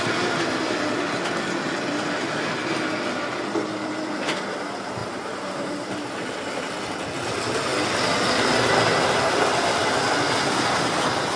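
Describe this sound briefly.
Model trains running on the layout.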